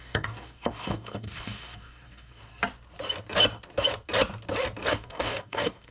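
Hacksaw cutting through a small wooden popper lure body held in a plastic miter box. There are quick back-and-forth rasping strokes, a few uneven ones at first and then a steady run of about three a second, which stop about a second before the end.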